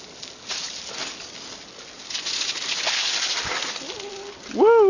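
Bicycle tyres hissing as they roll over wet, slushy pavement, in uneven waves. Near the end a voice briefly calls out, with a rising-and-falling pitch; this is the loudest sound.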